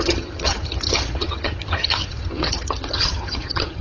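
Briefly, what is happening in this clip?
Close-miked eating sounds: a person chewing and biting into small steamed dumplings, with wet mouth smacks and irregular clicks of varying loudness.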